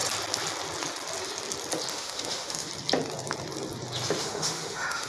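Egg batter sizzling gently on a flat griddle (tawa) over low heat, with a few light clicks and scrapes of a steel spoon spreading it across the pan.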